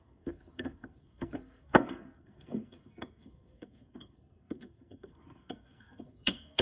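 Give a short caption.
Electric drill drilling out rivets in a rusty steel laminator base. It starts with a string of short bursts and knocks.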